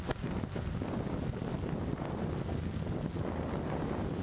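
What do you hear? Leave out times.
Quadcopter's electric motors and propellers humming, heard from its on-board camera, the pitch stepping up and down as the throttle changes, with wind rushing over the microphone.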